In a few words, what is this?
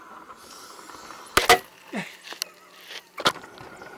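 model train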